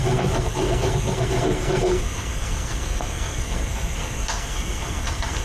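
Plastic spreader scraping and rubbing fibreglass-reinforced body filler against a mixing board as the hardener is worked in until it is all one colour. A faint steady hum runs for the first two seconds, and there are a few light clicks later on.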